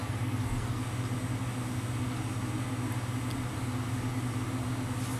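A steady low machine hum that holds one pitch and does not change.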